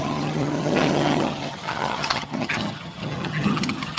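Blue masking tape being peeled off a boat hull along the newly painted anti-fouling waterline: an uneven rasping rip in long pulls, with sharp crackles as the tape comes free.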